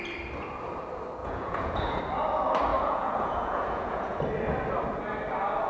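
Badminton rackets striking shuttlecocks: a few sharp cracks a second or so apart, the sharpest about two and a half seconds in, echoing in a large sports hall.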